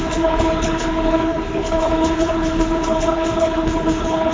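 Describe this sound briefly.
KiHa 52 diesel railcar idling at a standstill: a low engine rumble with a steady, held whine on top, and faint irregular ticking.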